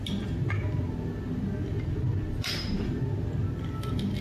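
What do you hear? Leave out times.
A knife cutting a lemon on a wooden cutting board and a hand-held metal lemon squeezer pressing out juice: quiet, scattered clicks and taps.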